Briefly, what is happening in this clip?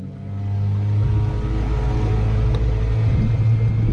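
Small outboard motor on an open boat. Low running sound and metallic clicks and rattles as the motor is handled.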